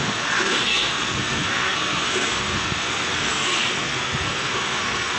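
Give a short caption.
Arihant vertical key-cutting machine's motor running steadily while a duplicate key is cut.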